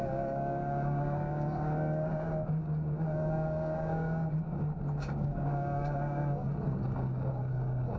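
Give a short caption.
Citroën Saxo rally car's engine heard from inside the cockpit, driven hard along a stage.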